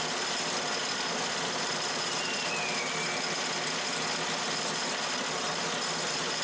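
A 12-inch Atlas/Craftsman metal lathe running steadily with a high whine from its motor and drive, while a boring bar cuts into an aluminium slug to bore an internal taper. A brief falling squeal comes about two and a half seconds in.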